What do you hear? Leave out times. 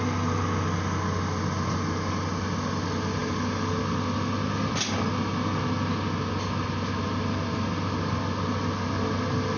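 Hitachi long-reach excavator's diesel engine running steadily under working load, with a hydraulic whine that comes and goes as the long arm digs and swings.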